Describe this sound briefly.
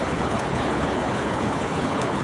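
Steady rumble of trains and yard noise as a freight train's container wagons roll away.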